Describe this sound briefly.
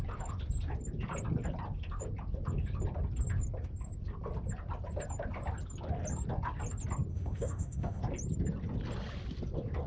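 Wind rumbling on the microphone and water slapping against the hull of an aluminium dinghy.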